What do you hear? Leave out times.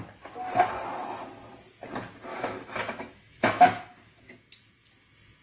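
A metal utensil scraping and knocking against a metal pot of thick cooked rice pudding, in several separate bouts, some knocks giving a short metallic ring.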